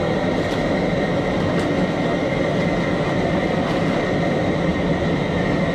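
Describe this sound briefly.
Steady rushing noise of a gas burner under a large stock pot of crawfish boil, with the water bubbling at a boil; a faint steady whine runs through it.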